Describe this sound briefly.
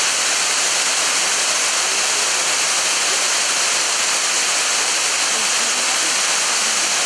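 A waterfall of about 24 metres pours onto boulders as a steady, even rush of falling water, hissy and strongest in the high range.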